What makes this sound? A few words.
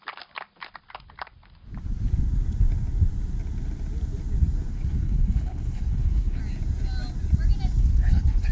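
applause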